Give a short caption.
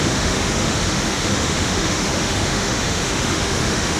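Steady rushing of water pouring over a low weir into a river pool.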